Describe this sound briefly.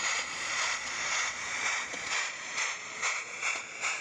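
A 16mm-scale model Manning Wardle locomotive pulling away with its goods train, its chuffs coming faster as it gathers speed and fading as it draws away.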